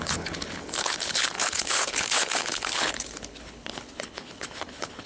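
Trading cards and their foil pack wrapper handled by hand: a dense crinkling with many small clicks about a second in, lasting about two seconds, then scattered light clicks as the cards are flipped.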